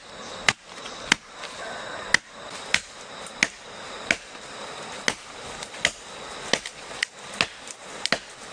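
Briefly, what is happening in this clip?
Machete chopping into the trunk of a small standing tree, cutting a felling notch.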